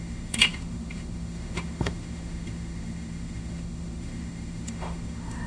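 A few faint metallic clicks and light scraping as a foil-wrapped key blank, an impressioning tool, is eased into the keyway of a pin-tumbler lock cylinder. The sharpest click comes under half a second in and another about one and a half seconds in, over a steady low hum.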